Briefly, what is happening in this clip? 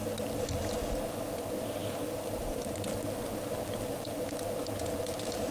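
Falling snow ticking faintly and irregularly as scattered light clicks, over the constant drone of a radon pump.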